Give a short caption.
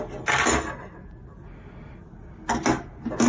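Black metal legs of a folding mini tripod table base clicking and clattering as they are swung open at their pivot joints and handled against a wooden tabletop.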